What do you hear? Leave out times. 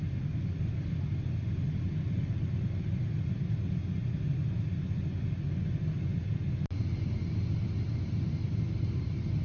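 Cabin noise of a Boeing 777-300ER rolling on the ground: a steady low rumble with the even hum of its GE90-115B jet engines at low power.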